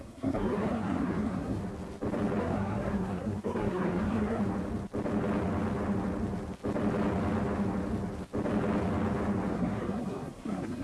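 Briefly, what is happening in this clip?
Battle explosions from a film soundtrack.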